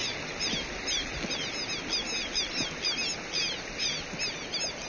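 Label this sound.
stream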